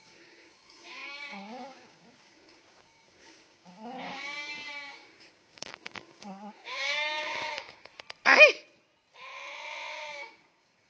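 A ewe in labour bleating four times, each call about a second long and a couple of seconds apart, as her lamb is being born. About eight seconds in comes one short, much louder call that rises and falls in pitch.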